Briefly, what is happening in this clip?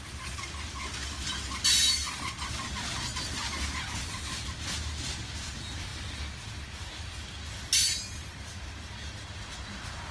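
Loaded ballast hopper cars of a freight train rolling past.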